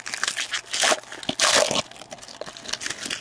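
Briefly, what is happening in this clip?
Foil wrapper of a trading-card pack being torn open and crinkled in the hands.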